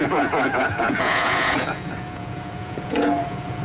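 Several men laughing together, dying away after a couple of seconds; about two seconds in a faint steady tone begins and holds over a low background hum.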